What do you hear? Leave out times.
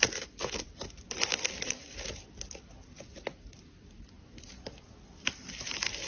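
A needle scratching and snapping through tightly wound layers of thread on a ball.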